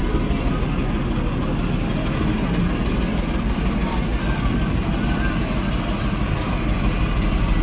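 Wind buffeting the microphone: a steady, fluttering low rumble with an even hiss over it.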